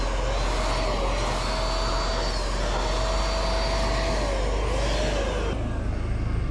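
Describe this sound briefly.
Handheld electric paint sprayer (Penkiya-kun, household 100 V type) running: a steady motor whine with spray hiss, its pitch dipping and recovering again and again as it sprays.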